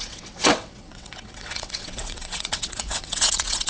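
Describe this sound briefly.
Trading-card pack wrappers being torn open and crinkled, with sharp taps and clicks from cards and packs being handled.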